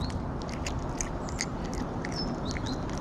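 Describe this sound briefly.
Small birds chirping in short, scattered calls over a steady low background rumble.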